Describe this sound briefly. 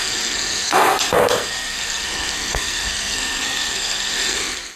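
Lego robot's motor-driven hammer arm striking a box.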